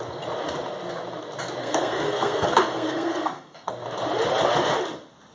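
Small domestic electric sewing machine stitching a straight seam: one run of about three and a half seconds, a brief pause, then a shorter run of about a second before it stops.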